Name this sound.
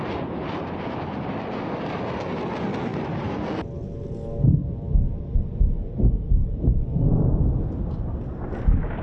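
explosion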